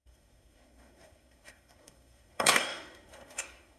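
Workbench handling sounds from a wooden board and a steel rule being laid out for marking: a few light clicks, then a louder knock and scrape about two and a half seconds in that fades over about half a second, and a smaller knock a second later.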